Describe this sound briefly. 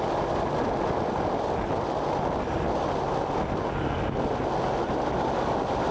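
Late Model Stock race car's V8 engine with wind and road noise, heard from inside the cockpit as a steady, loud drone.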